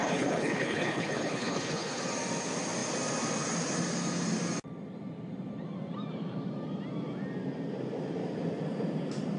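Flying roller coaster train running along its steel track: a steady rushing rumble that cuts off suddenly about halfway through. A quieter coaster rumble follows, with a few faint chirps.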